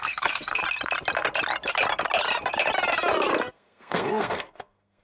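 Rapid, dense clinking and clattering of china cups and glasses that stops suddenly about three and a half seconds in. After a pause come a couple of short vocal 'oh' sounds.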